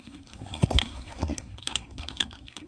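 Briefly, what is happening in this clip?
Turkish Angora kittens crunching dry kibble from a shared plate: many quick, irregular crunches and chewing clicks, with three brief squeaks scattered among them.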